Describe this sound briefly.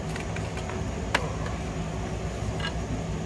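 Steady low mechanical hum, with a few light clicks and taps from hands working at a car's bare rear wheel hub and suspension.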